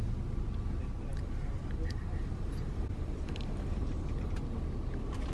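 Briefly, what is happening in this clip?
Steady road and engine rumble heard from inside a moving vehicle's cabin, with a few faint ticks and rattles.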